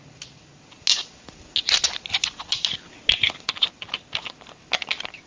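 Irregular clicks and taps of glass nail polish bottles and their plastic caps being handled, set down and unscrewed, a quick run of small knocks from about a second in until about five seconds in.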